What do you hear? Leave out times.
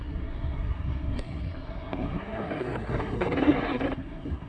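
Radon Swoop 8.0 AL enduro mountain bike riding fast downhill: tyres rumbling over the trail and wind on the action camera's microphone, with scattered sharp rattling clicks from the bike.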